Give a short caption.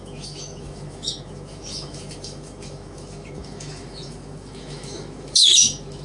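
Two pet cockatiels squabbling: many short high chirps and chatter throughout.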